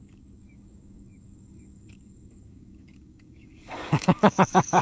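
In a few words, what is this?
laughter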